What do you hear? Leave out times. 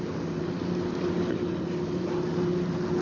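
A sailboat's auxiliary engine running steadily as the boat motors with its sails furled: a constant low hum over the rush of wind and choppy water.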